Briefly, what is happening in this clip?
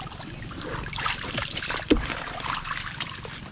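Wet mud squelching and shallow water trickling and splashing as a stick is worked into a crab burrow in mangrove mud, with scattered sharp clicks and knocks.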